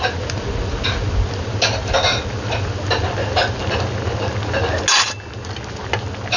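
A metal ladle stirring and clinking against a metal pot of udon simmering in broth on a gas burner, many short clinks and scrapes over a steady low rumble. About five seconds in comes a brief, loud rush of noise.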